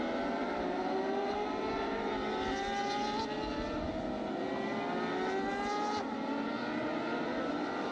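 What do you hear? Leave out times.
A pack of 600 cc racing motorcycles accelerating past together. Many engines overlap, their pitch climbing again and again as the riders run up through the gears.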